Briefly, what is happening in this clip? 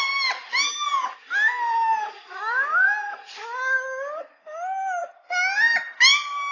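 Puppy whining and crying: after a moment's silence, a quick string of high-pitched whimpers follows almost without a break, many of them gliding up in pitch.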